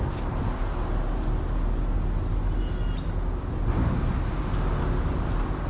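Motorcycle engine running steadily at low speed.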